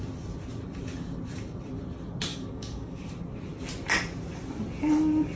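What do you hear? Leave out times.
Sterile gloves being pulled on and stretched over the hands, snapping against the skin.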